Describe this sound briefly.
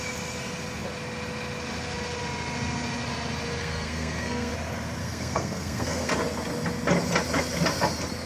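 Doosan DX300LC crawler excavator's diesel engine running steadily under work, with a steady whine over the engine note.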